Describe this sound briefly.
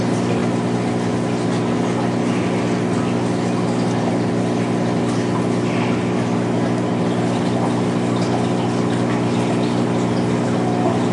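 Saltwater aquarium's water pump running with a steady electrical hum, over a constant rush and trickle of circulating water.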